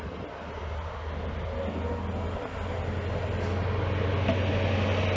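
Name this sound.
diesel train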